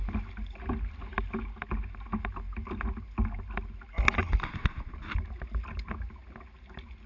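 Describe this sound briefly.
Water splashing around a sea kayak and its paddle, with many short splashes over a low wind rumble on the microphone.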